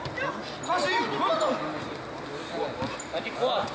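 Men's voices calling out on an outdoor football pitch, fainter than a nearby speaker, with the loudest calls about a second in.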